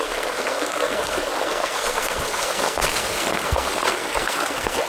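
Shallow river running over a rocky riffle: a steady rushing babble, with a few sharper ticks in it, the strongest about three seconds in.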